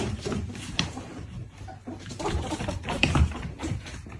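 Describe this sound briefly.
A dog's claws clicking as it walks on a walking-pad treadmill.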